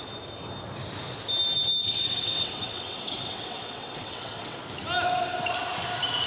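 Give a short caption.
Indoor volleyball match in a gym hall: ball hits and play on the court, with players and spectators shouting and chanting in loud swells.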